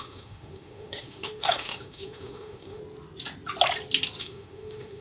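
Water splashing and dripping as it is sprinkled by hand from a small container onto the soil of a potted plant, in irregular splashes, the loudest a little before four seconds in.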